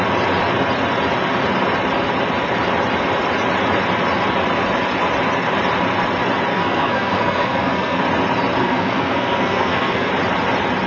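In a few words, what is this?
aircraft engine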